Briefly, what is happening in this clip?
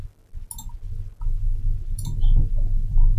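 Computer keyboard being typed on.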